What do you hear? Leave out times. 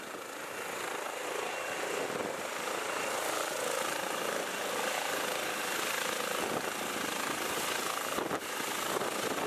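Medevac helicopter landing.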